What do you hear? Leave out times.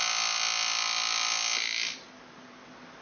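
A steel hand burin cutting into a gold signet ring, bright-cutting the engraved letters.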